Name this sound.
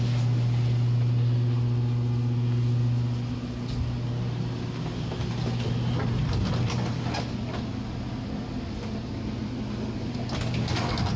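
machine hum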